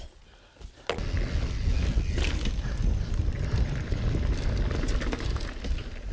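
Mountain bike rolling fast down a dirt singletrack: a loud, rough rumble of tyres over the trail mixed with wind buffeting the handlebar-mounted camera, starting with a sharp knock about a second in.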